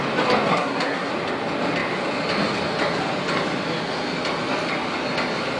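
Steady mechanical din of heavy industrial plant, with a few faint metallic clicks through it.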